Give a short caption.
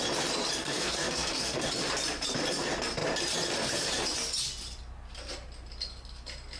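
Metal bottle caps clattering and clinking as they are fed in batches down a copper pipe into a glass-fronted shadow box, landing on the growing pile of caps at the bottom. The rattle runs almost without a break, with a few short lulls between batches.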